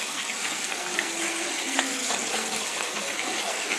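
Marinated chicken pieces frying in hot coconut oil in a pan, a steady sizzle, as a steel spoon turns them over with a few light clicks.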